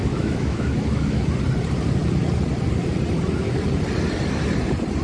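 Motorcycle ride noise heard through a chest-mounted phone: steady wind rush and road noise with the motorcycle's engine running underneath.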